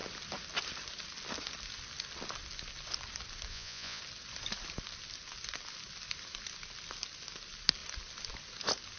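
Footsteps on pine-needle and leaf litter along a trail: scattered light crackles and ticks at an uneven pace over a soft steady hiss.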